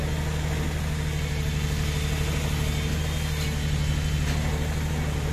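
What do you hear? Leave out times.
Boom-mounted shotcrete sprayer running while spraying concrete onto mesh: a steady machine drone with a constant hum and an even hiss.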